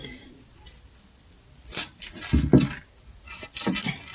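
Fine metal jewellery chain jingling, with small metallic clicks from jewellery pliers as a link is opened to take the chain apart. The clicks and jingles come in a few short bursts, about two seconds in and again near the end.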